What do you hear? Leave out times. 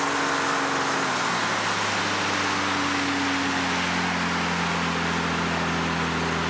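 Mercedes-Benz OM603 inline-six diesel, fitted with a tuned high-pressure 'Superpump' injection pump and a Holset turbocharger, running with the boat under way, over a steady rush of water and wind.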